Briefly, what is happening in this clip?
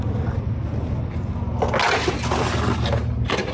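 Skateboard wheels rolling over rough, cracked asphalt with a steady rumble, broken several times by sharp clacks of the board hitting the ground.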